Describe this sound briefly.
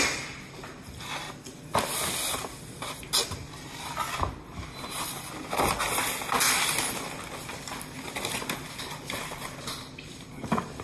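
Kitchen handling sounds.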